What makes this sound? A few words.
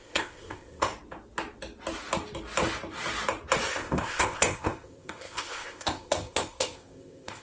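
mixing bowl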